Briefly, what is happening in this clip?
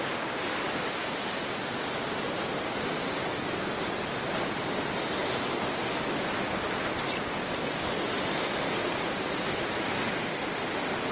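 Ocean surf breaking along the shore, heard as a steady, even wash of noise with no distinct single waves.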